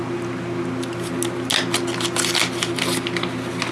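Small clear plastic bag crinkling and rustling in the hands, with a few short sharp clicks scattered through.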